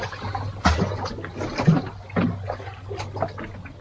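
Fishing boat's engine running steadily with a low hum, with scattered short knocks, the loudest about one and two seconds in.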